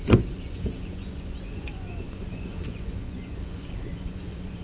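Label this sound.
knock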